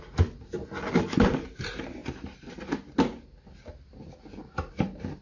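Hands handling a cardboard box to get the movie case out: scattered rustles, scrapes and knocks, the loudest knock about one and a half seconds in.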